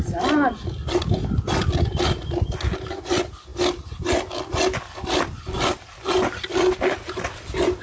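Hand-held equine dental float (rasp) filing a horse's teeth: a rhythmic back-and-forth rasping at about two to three strokes a second.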